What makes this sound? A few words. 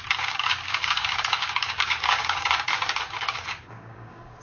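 keyboard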